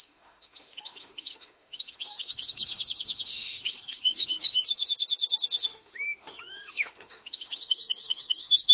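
Goldfinch × canary hybrid (mule) singing: phrases of fast trills and twittering, with a few slurred, looping whistles a little past halfway.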